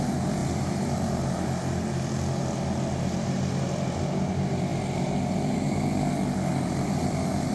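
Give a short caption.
A pack of Junior Animal quarter midget race cars running laps together, their Briggs & Stratton Animal single-cylinder four-stroke engines giving a steady, continuous drone that swells and fades a little as the cars circle the track.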